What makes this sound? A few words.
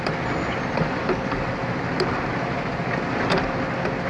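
wood chipper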